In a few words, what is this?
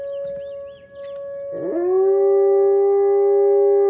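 dog howl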